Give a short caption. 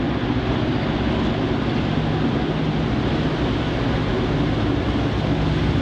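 Two diesel-electric freight locomotives, G class G515 and B class B74, approaching and passing into the station under power. Their engines drone steadily and grow gradually louder as they near.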